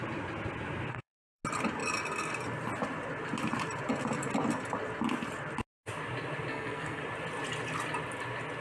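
Dry split lentils tipped from a plastic bowl into a metal pressure cooker, a dense rattle of many small ticks. After a brief break, water is poured from the bowl into the cooker in a steady rushing pour.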